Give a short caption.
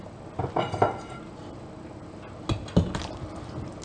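Metal kitchen tongs clinking and knocking against a stainless steel stockpot while lamb shanks are pushed into the liquid.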